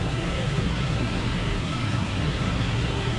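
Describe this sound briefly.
Helicopter in flight heard from inside the cabin: a loud, steady drone of engine and rotor with a thin high whine running through it.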